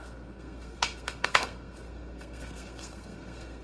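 Glossy magazine pages being flipped by hand, with a few quick paper snaps between one and two seconds in.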